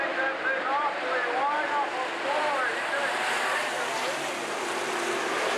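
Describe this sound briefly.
A pack of dirt-track Sport Modified race cars running at speed, with many engines overlapping, each rising and falling in pitch as the cars throttle through the turns. The sound is loud and continuous.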